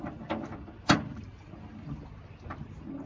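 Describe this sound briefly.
A jon boat being loaded onto its trailer: a handful of irregular knocks and clunks.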